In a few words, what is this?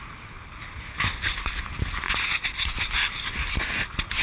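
wind noise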